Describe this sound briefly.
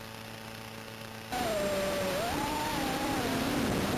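Micro FPV quadcopter's brushless motors whining.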